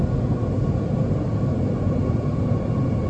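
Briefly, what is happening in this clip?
Seoul Subway Line 2 electric train running, heard from inside the car: a steady rumble of wheels on rails with a faint steady whine above it.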